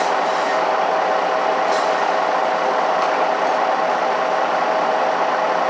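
Cabin sound inside a Mercedes-Benz O530 Citaro city bus: a steady engine hum with cabin noise, holding at an even level with a couple of faint ticks.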